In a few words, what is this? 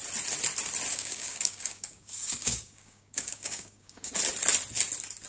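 plastic packaging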